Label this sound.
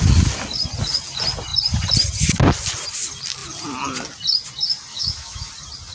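bird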